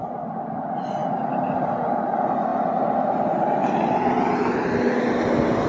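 A car driving, with steady road and engine noise that grows louder as it picks up speed.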